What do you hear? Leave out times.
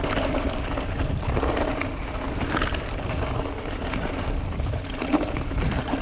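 Mountain bike riding down a rough dirt and gravel track: a steady rumble of tyres over the ground with wind on the microphone, and a few sharp knocks as the bike hits stones.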